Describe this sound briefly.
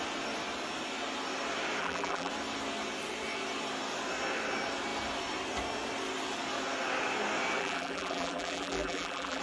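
Shark Lift-Away upright vacuum cleaner running steadily on carpet.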